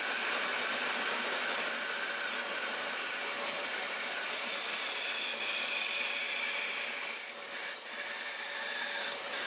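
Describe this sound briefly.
Bandsaw cutting a dark hardwood block, a steady whir with the hiss of the blade through the wood.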